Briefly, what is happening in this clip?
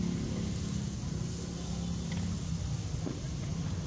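Steady low rumble of motor traffic running close by.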